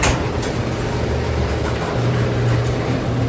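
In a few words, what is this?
garage door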